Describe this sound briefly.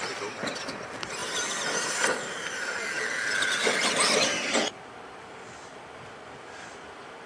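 Radio-controlled monster trucks racing on a dirt track: motors and drivetrains whining under throttle, with sharp knocks as they land off the ramps.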